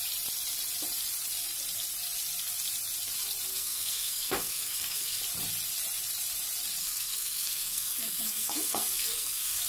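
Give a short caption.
Chopped ginger and garlic sizzling in hot oil in a kadai with pieces of fried chicken, a steady hiss. A few sharp clicks of the spatula against the pan.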